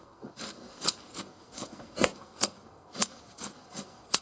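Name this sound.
snips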